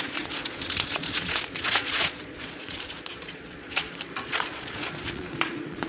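Plastic bubble wrap crinkling and tearing as it is pulled and cut open by hand, in quick irregular crackles, densest in the first couple of seconds, with a sharp click about four seconds in.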